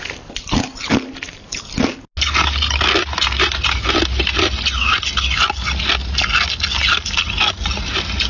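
Hard clear ice cubes crunched between the teeth in a series of sharp bites. After a sudden cut about two and a half seconds in, a dense, continuous scraping and crackling of frosty ice being dug through by fingers in a plastic tub, over a low steady hum.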